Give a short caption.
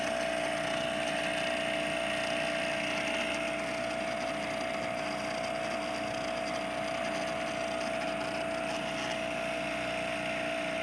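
A small wooden fishing boat's engine running steadily under way, holding one unchanging pitch throughout.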